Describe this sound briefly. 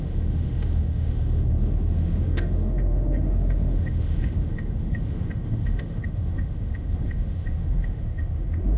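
Gusty typhoon wind buffeting the microphone as a low rumble.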